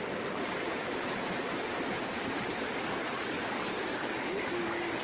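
Shallow stream rushing over rocks and stones, a steady, even water sound.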